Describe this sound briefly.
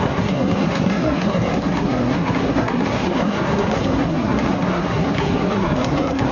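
Pipistrel light aircraft's engine and propeller running at low power, heard from inside the cockpit during the rollout after landing on a grass strip.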